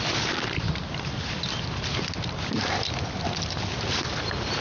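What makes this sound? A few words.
bird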